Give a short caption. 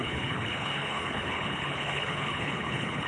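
Motorboat engine running steadily at speed, mixed with wind buffeting the microphone and water rushing past the hull.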